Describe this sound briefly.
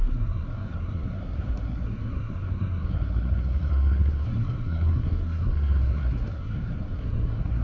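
City bus engine idling with a steady low rumble, heard from inside the passenger cabin.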